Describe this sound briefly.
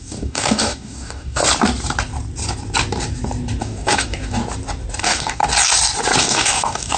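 Small cardboard blind box being handled and torn open by hand: its sealed flap rips and the paper insert rustles. Short clicks and scrapes come first.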